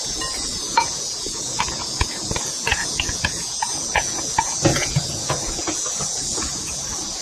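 A plastic rice paddle tapping and scraping against a glass mixing bowl as cooked rice is stirred and mixed, in a run of about fifteen irregular sharp clicks, the first the loudest, over a faint steady hiss.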